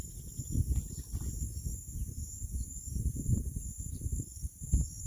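Wind buffeting the microphone in uneven gusts, over a steady high-pitched chorus of insects; a few sharp clicks near the end.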